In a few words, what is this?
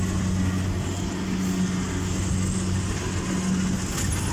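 combine harvester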